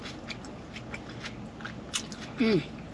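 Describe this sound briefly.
Close-up chewing and mouth sounds of a person eating a burrito, with many small wet clicks and smacks over a steady low hum.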